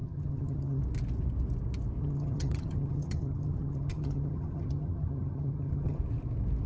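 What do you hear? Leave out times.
Car cabin noise while driving on rough, patched asphalt: a steady low rumble of tyres and engine with frequent sharp clicks and rattles.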